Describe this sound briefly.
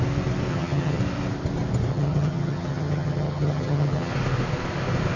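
Hino 1J diesel coach cruising at highway speed, heard from inside the cabin: a steady low engine drone under road and wind noise.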